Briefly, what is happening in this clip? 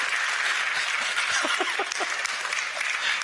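A congregation clapping.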